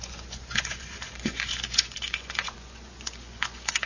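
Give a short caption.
A folded paper airplane being handled while a strip of sticky tape is pressed along its fuselage: faint, scattered crinkles and small clicks of paper and tape.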